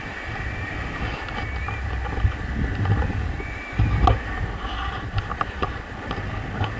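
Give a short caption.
Wind rushing over the camera microphone during a tandem paraglider launch.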